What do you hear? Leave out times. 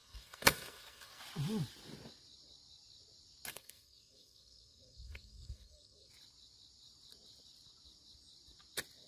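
Machete swings slashing through thick weeds.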